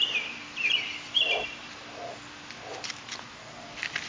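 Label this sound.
bird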